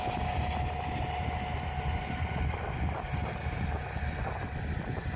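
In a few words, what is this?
bulldozer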